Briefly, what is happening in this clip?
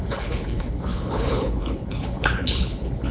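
Close-up eating sounds of biting into and chewing a barbecue-sauced fried chicken wing: quiet wet chewing with small scattered clicks.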